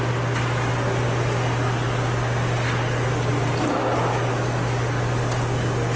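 A steady low hum with a single clunk about three and a half seconds in, from a seat being fitted into a truck cab.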